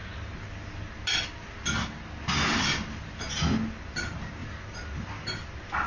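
Spoon and fork clinking and scraping against a plate during a meal: several short, sharp clinks spread unevenly, with one louder, longer noise about two and a half seconds in.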